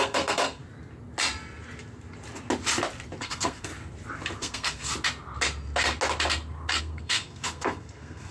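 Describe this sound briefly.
Repeated sharp knocks and cracks of a hand tool striking an LG smartphone on a concrete floor, irregular blows with some coming in quick clusters.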